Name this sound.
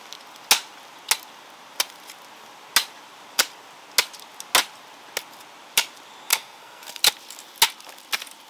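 hoe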